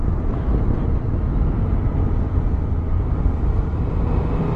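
Yamaha motorcycle being ridden at road speed: wind rushing over the camera microphone on top of the engine's steady running, with the engine note rising slightly near the end.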